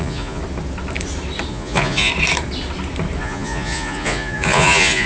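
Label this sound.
ladle and pot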